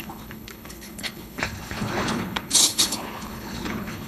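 A metal can of condensed soup being handled on a glass-top stove: a few faint clicks, then one short, bright metallic clink a little under three seconds in.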